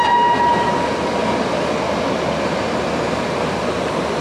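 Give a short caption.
An engineering locomotive slowly hauling a train into a depot on curved track, heard as a steady noise.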